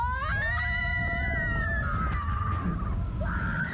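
A person screaming: one long high scream that rises sharply, holds for about two seconds and slides down, then a shorter cry near the end, over a steady low rumble of the ride.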